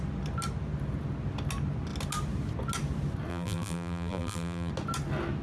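Buttons of a stainless-steel payphone keypad pressed one after another while dialling a number, each press a sharp click, several with a short faint beep.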